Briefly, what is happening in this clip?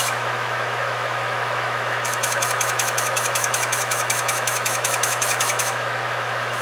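Metal lathe running with a steady motor hum while the tool cuts the flywheel casting, with a fast, even, high-pitched ticking that stops and starts again several times.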